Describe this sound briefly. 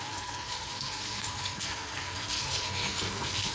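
Kitchen tap running into a steel bowl of sushi rice, filling it with rinse water, a steady rush with a faint steady whine underneath.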